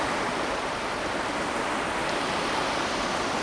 濱海林蔭大道, 新屋區, Taoyuan City - High tide time
High tide time, Late night beach, Sound of the waves, Zoom H2n MS+XY